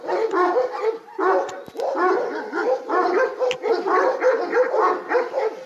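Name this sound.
dog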